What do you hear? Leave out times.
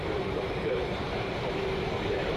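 A Class 172 Turbostar diesel multiple unit runs slowly into the platform, growing steadily louder as it approaches, with a steady whine held throughout.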